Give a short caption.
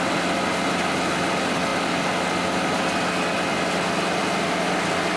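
Heavy demolition machinery's diesel engine running steadily, an unbroken hum.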